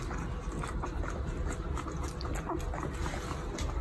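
Newborn puppies suckling at their mother: faint, scattered wet clicks, with one short squeak from a puppy about two and a half seconds in.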